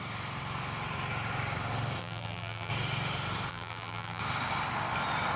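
Low engine rumble of a motor vehicle, getting gradually louder.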